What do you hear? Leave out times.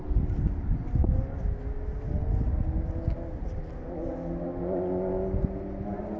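A motor vehicle's engine running.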